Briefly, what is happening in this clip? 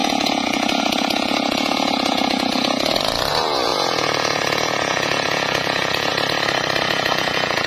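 Stihl MS 381 two-stroke chainsaw engine blipped several times at low revs.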